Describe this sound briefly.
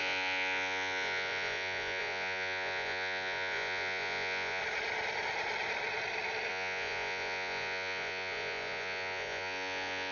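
Radio-controlled scale model Caterpillar wheel loader working: a steady high whir of its electric motors and gearing, with a lower hum cutting in and out several times.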